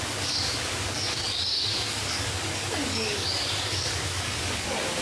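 Short, high bird-like chirps repeated many times over a steady low hum and hiss.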